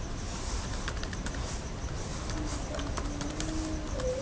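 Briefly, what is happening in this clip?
Typing on a computer keyboard: scattered, fairly quiet key clicks at an uneven pace.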